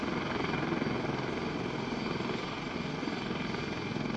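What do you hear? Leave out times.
MH-53E Sea Dragon helicopter taxiing on the ground, its three turboshaft engines and main rotor running with a steady, continuous noise.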